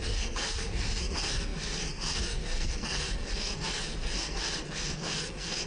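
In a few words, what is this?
paint roller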